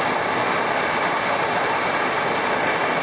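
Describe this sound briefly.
Handheld blowtorch burning with a loud, steady hiss as it heats a seized chain adjuster bolt.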